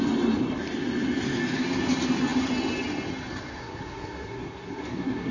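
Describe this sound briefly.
A train passing on the track.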